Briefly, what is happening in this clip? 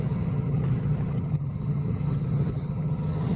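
Motorcycle engine running while riding through winding bends, with wind noise on the microphone.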